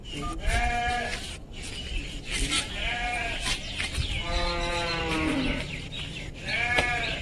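Livestock bleating four times, each a wavering cry of up to about a second and a half.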